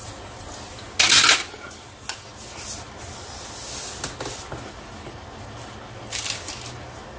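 Hands handling small RC parts on a paper instruction sheet: soft rustling and light taps, with one brief, loud handling noise about one and a half seconds in, over a steady low hum.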